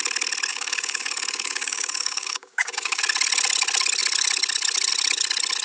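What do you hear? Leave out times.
Victorinox pocket-knife saw blade cutting through a small wooden bar with fast back-and-forth strokes, teeth rasping in the wood.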